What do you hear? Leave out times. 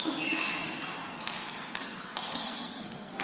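Table tennis rally: the ball clicking off the bats and the table, with shoes squeaking on the court floor.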